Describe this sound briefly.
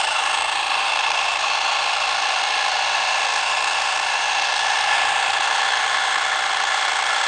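Jensen model steam engine running on steam from its electrically heated boiler.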